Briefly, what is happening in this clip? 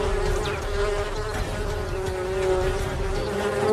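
Hornets buzzing in flight.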